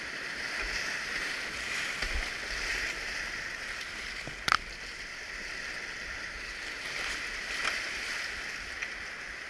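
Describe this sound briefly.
River whitewater rapids rushing steadily, heard from a camera low at water level on a kayak.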